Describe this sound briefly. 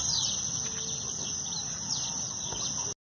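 Several wild birds singing in a dawn chorus: scattered chirps and short falling whistles over a steady high insect trill.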